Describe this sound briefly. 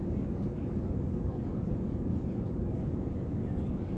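Airliner cabin ambience.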